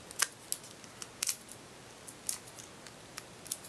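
Fingernails picking and peeling the paper backing off small foam adhesive squares stuck to a cardstock cut-out: an irregular string of sharp little ticks and clicks.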